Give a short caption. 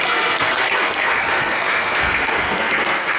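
Audience applauding.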